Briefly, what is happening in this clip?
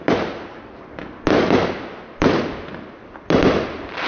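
Fireworks display.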